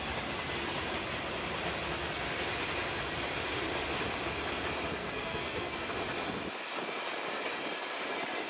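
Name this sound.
freight train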